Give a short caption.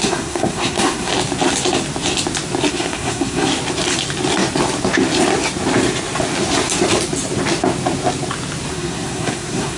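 A cardboard parcel being handled and cut open with scissors: scattered crackles, scrapes and snips.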